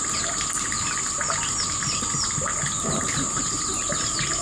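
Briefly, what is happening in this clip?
Steady high-pitched drone of crickets or other insects.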